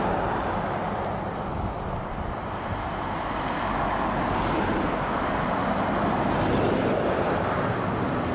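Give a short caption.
A convoy of heavy lorries driving past one after another on a wet road.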